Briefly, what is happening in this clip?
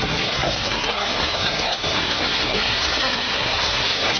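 Wind rushing over the microphone and water along the hull of a T-10 racing sailboat under way: a steady, loud rush of noise with uneven low rumbling from gusts on the microphone.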